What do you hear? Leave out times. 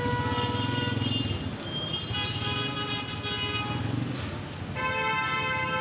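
Street traffic: engines running, with vehicle horns honking in several long, steady blasts.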